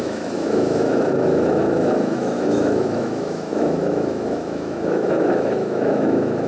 Nemeiksciai, Lithuania, wind in a tube
small microphones in a horizontal hollow tube
4 February 2018